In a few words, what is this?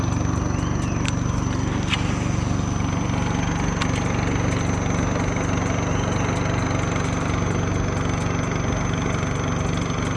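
outboard motor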